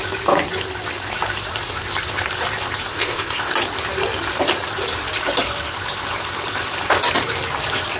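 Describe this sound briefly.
Wheat-flour biscuits deep-frying in hot oil in a pan: a steady sizzle with fine crackling throughout and a couple of sharper clicks.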